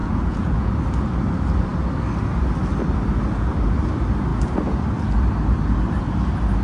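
Steady road traffic noise: an even, continuous rumble of cars passing, with a few faint ticks over it.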